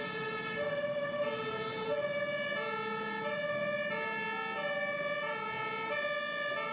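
Two-tone hi-lo emergency siren, switching between a high and a low note about every half second.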